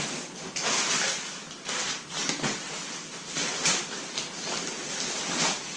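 Marmot Tungsten 2-person tent's fabric and stuff sack rustling and crinkling in irregular bursts as the packed tent is handled and pulled out of its bag.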